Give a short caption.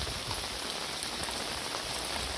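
Steady rain falling, a dense patter with scattered sharp drop ticks.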